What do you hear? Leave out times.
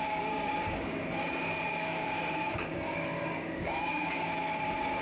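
Johnford TC-35 CNC lathe running through its program, with a steady hum throughout.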